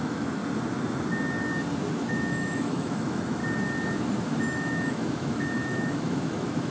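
SEPTA Kawasaki subway-surface trolley car running through the tunnel: a steady rumble of wheels on the rails and motors heard from inside the car. About a second in, five short high beeps sound, about one a second.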